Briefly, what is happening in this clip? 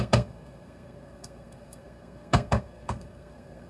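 Metal wire whisk clicking against the side of a saucepan while stirring thick cheese sauce.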